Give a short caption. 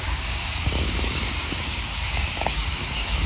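Distant mass chatter of a large flock of common starlings, heard as a steady high hiss of overlapping calls.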